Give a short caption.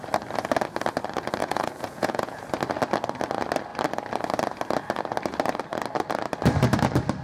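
Aerial fireworks barrage: many shells bursting in rapid succession, with crackling between the bangs.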